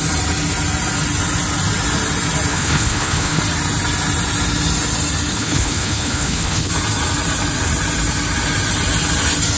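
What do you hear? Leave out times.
CNC plasma torch cutting 4 mm Corten steel sheet: a steady, high hiss of the arc and its gas jet.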